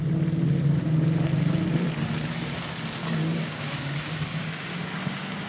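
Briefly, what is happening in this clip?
Off-road 4x4 engines working at low speed through mud, chiefly a Mercedes G-Wagen's, the revs rising and falling again and again as the driver feeds in throttle.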